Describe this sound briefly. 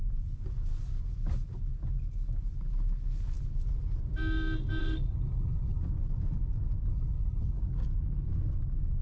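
Low, steady engine and tyre rumble inside a Maruti Suzuki Ciaz's cabin as it creeps along at low speed. Short car-horn honks cut in.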